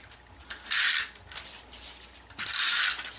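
SNAIL tape-runner adhesive drawn across cardstock twice, laying down strips of adhesive: two short strokes, about a second in and near the end, each about half a second long.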